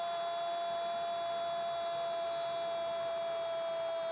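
A Portuguese-language football commentator's goal cry, one unbroken high note held steady for the whole span.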